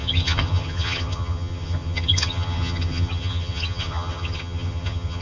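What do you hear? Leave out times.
A fishing reel being wound as a topwater mouse lure is retrieved across the water: scattered faint clicks and ticks over a low steady hum.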